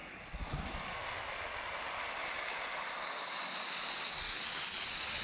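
Waterfall pouring onto a rock ledge: a steady rush of falling water. From about two and a half seconds in, a brighter hiss grows as the spray comes close to the microphone, with a few low bumps of wind on the mic.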